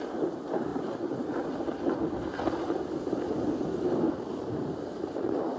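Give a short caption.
A snowboard scraping and sliding steadily over hard, tracked snow, mixed with wind on the microphone.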